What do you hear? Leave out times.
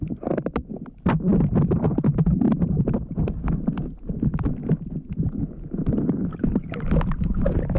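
Sea water sloshing and gurgling in irregular surges as a spearfisher moves through the water, with scattered clicks and knocks.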